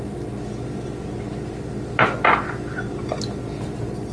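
Two quick clinks of kitchen dishware, about a quarter of a second apart, a little over two seconds in, followed by a couple of faint ticks. A faint steady hum sits underneath.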